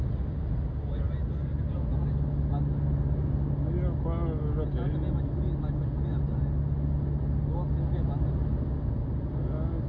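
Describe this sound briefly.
Steady road and engine rumble heard inside a car's cabin at highway speed, with low, indistinct voices now and then.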